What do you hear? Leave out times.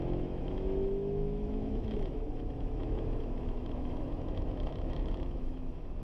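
Mazda Roadster ND's 1.5-litre four-cylinder engine driven hard on track, heard inside the cabin over road and wind noise.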